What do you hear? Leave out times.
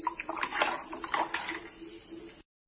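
A metal spoon stirring lemon sharbat in an aluminium pot, clinking against the pot several times, over a steady high chirring of insects.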